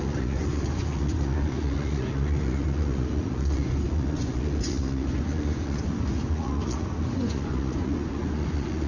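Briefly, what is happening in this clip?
Outdoor background: people talking in the background over a steady low rumble, with a few faint clicks.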